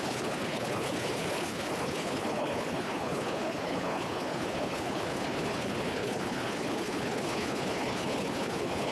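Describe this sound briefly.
Shallow water rushing steadily over sand where it runs into the ocean, a constant even wash of flowing water.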